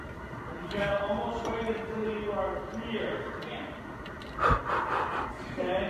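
Indistinct voices talking in the background, then a single thump about three-quarters of the way through as a gymnast jumps up into support on the parallel bars, followed by a short breath.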